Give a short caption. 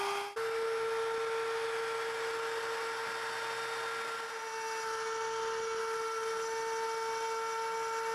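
CNC router spindle on an AxisCreat 3030 running with a steady high whine as its bit engraves into hard maple.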